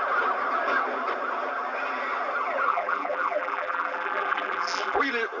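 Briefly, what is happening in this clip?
A siren sounding continuously, its pitch sweeping up and down in quick repeated cycles.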